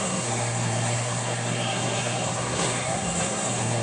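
Bobcat E20 mini excavator's diesel engine running steadily with a low hum while the arm and bucket work, with a single knock about three seconds in.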